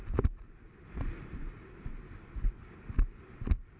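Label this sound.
horse hooves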